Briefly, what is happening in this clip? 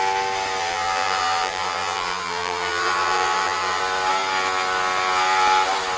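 Dremel rotary tool running at its lowest speed, its sanding bit grinding away the edge of an ABS plastic armour piece. The motor whine is steady but wavers in pitch as the bit bears on the plastic.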